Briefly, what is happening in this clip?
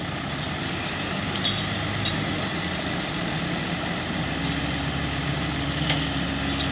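Hino FM 260 TI truck's six-cylinder diesel running steadily to drive its loader crane's hydraulics.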